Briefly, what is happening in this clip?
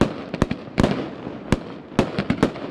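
Aerial fireworks going off in a dense barrage.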